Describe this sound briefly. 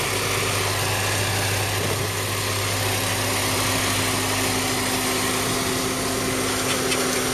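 Kubota M7171 Premium KVT tractor's 6.1-litre four-cylinder diesel engine running steadily under load while pulling a reversible plough through the soil.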